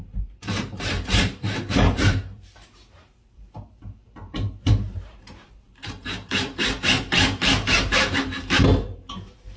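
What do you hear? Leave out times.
Cordless drill driving pocket screws into wooden shelf boards, the screws grinding into the wood with a fast rattling pulse. It comes in two spells.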